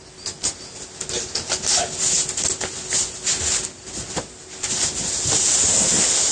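Scattered light clicks and rustles of someone moving about close to the recording device, swelling into a louder rustle of clothing about six seconds in as the person passes right beside it.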